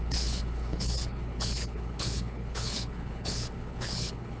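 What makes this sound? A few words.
spray can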